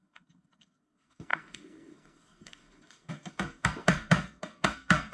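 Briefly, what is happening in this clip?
Hand-tool work on an engine's top end. Faint scattered clicks.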